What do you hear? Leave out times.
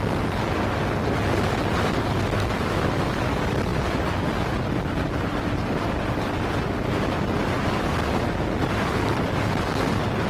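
Steady wind rush on the microphone over the drone of a motorcycle riding at speed.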